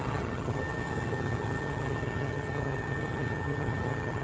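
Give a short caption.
A Kubota Dynamax REVO combine harvester running steadily while it cuts rice: a constant low engine drone with a steady high whine on top.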